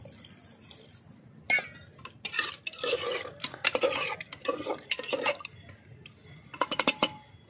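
A metal spatula stirring chana dal and water in an aluminium pressure cooker, scraping and clinking against the pot repeatedly, with a quick run of sharp clinks near the end. A faint pour of water comes before the stirring starts.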